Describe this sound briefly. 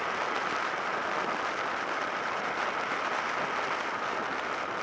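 Steady wind rush and road noise over a helmet-mounted action camera's microphone on a motorcycle at road speed.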